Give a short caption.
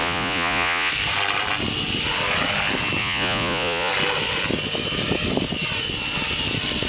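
Vibe E-8 electric RC helicopter, with a Scorpion 4035 brushless motor, flying aerobatics.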